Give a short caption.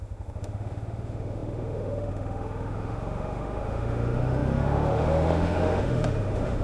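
Yamaha LC135 fuel-injected 135 cc single-cylinder four-stroke idling steadily just after a start.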